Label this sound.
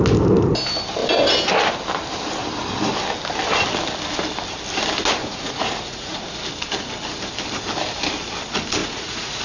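forge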